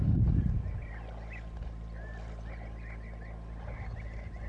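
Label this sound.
birds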